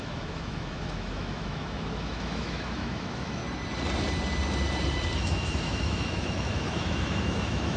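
Class 399 Citylink electric tram-train pulling away, with the whine of its traction motors showing as thin tones that step up in pitch as it gathers speed. Under it runs a low rumble that grows louder about halfway through.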